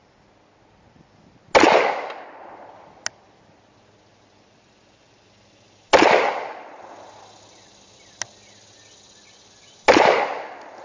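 Glock 45 9mm pistol firing three slow, deliberate shots about four seconds apart, each a sharp crack that rings out for about a second. A short, faint tick follows each shot a second or two later.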